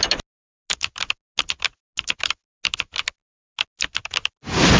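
Keyboard keys clicking in short runs of typing, a few quick clicks at a time with gaps between. Near the end a loud rushing burst cuts in and is the loudest sound.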